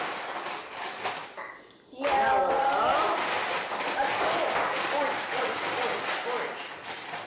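Voices of a woman and children talking indistinctly over one another, with a brief lull about one and a half seconds in.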